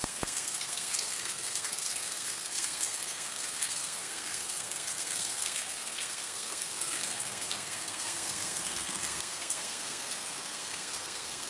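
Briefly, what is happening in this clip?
Heavy rain falling steadily: a dense hiss of drops, with scattered sharper drop hits standing out now and then.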